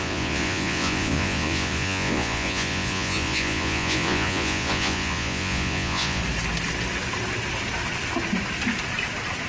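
Steady low mechanical hum at a street-food cooking stall, with a few sharp metal clinks of utensils.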